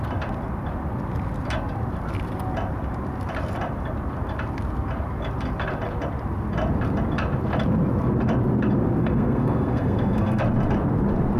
Burg Neuleinigen, Neuleiningen, Deutschland - Flagpole on the Castle-tower
Sound of the moving of the flag on the pole recorded at the bottom of the pole.
13 September 2021, 12:00